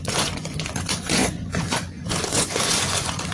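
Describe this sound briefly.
Plastic instant-noodle packets (Indomie goreng) being cut open with scissors and handled: a string of crackles, rustles and crinkles from the wrapper and seasoning sachets.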